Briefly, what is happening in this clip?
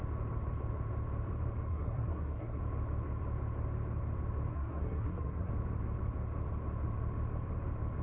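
Honda Gold Wing DCT's flat-six engine idling steadily while the motorcycle stands still, a constant low hum with a faint steady whine above it.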